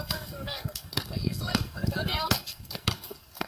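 Basketball being dribbled on a concrete driveway, a few sharp bounces under a child's talking.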